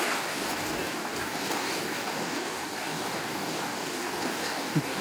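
Mountain stream flowing steadily, an even rush of water.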